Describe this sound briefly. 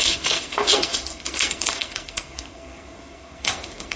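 A small clear plastic zip bag of gold bullet connectors and heat-shrink tubing, with small loose parts, handled on a wooden table.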